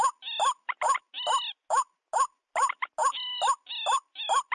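Bird-lure recording of white-breasted waterhen and common moorhen calls mixed together: a rapid run of short, sharp calls, about three a second, with longer, higher calls in between.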